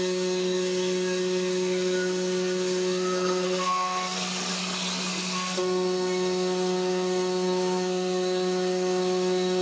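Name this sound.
CNC machine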